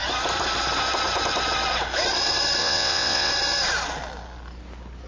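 Snap-on power drill drilling out a rivet: the motor whines steadily, speeds up and gets louder about two seconds in as it bites, then spins down about four seconds in.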